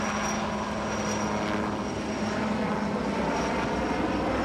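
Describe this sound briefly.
HAL Light Combat Helicopter in flight: steady rotor throb under a thin high turbine whine from its twin turboshaft engines. The whine drifts up and down in pitch and the sound swells and fades a little as the helicopter manoeuvres.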